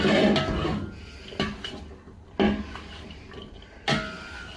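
Spatula scraping and tossing minced meat and vegetables in a large stainless steel pan, with three sharp knocks of the spatula against the metal, the last leaving a brief ring.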